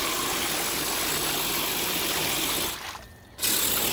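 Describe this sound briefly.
Radio-controlled 4x4 mud trucks' electric motors and drivetrains whining, rising and falling with the throttle, as their tyres churn and splash through deep muddy water. The sound drops away briefly a few times when the trucks pause.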